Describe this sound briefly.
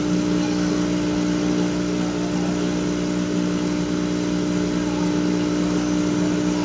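Aquarium equipment humming steadily at an unchanging pitch, an electrical hum with two clear tones.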